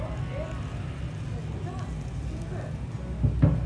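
Busy restaurant kitchen ambience: indistinct voices over a steady low hum, with a single knock a little after three seconds in.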